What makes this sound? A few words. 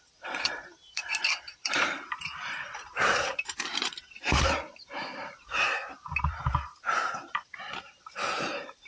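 breathing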